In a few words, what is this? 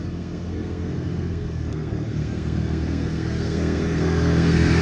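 motor vehicle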